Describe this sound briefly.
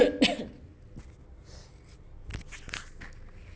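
A tissue-wrapped stone set down on a metal pot lid.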